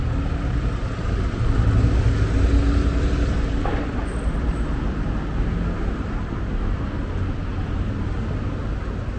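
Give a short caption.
Elizabeth line train running.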